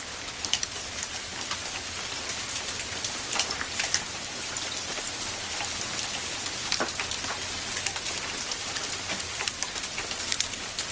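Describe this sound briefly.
Hail and rain falling: a steady hiss of drops with scattered sharp clicks of hailstones striking the roof, gutter and leaves.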